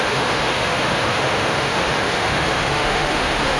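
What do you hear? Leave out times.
BMW 135i's N55 turbocharged straight-six idling steadily.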